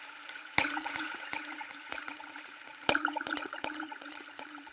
daily life sounds: sizzling
cook, eggs